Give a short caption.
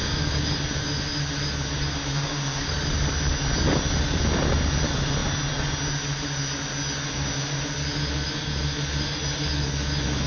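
Six electric motors and 11-inch propellers of a HobbyKing 650X6 hexacopter hovering, a steady propeller drone with whine heard close on the onboard camera.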